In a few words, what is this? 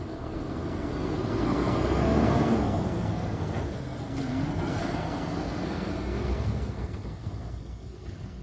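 truck engine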